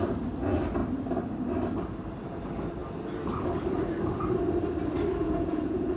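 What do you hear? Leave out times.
TTC streetcar running along the rails, heard from on board.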